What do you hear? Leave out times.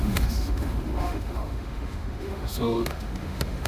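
A car driving slowly, heard from inside the cabin: a steady low rumble of engine and road noise. Brief voices come through now and then.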